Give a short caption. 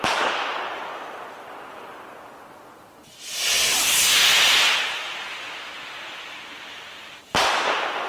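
Double-break ball shell bottle rockets fired one after another.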